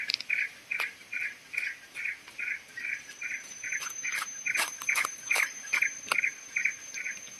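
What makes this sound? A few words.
animal call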